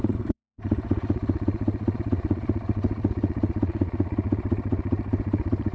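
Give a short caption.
WPB Beast 190 pit bike's single-cylinder four-stroke engine running under way at fairly steady revs, with a fast, even firing beat.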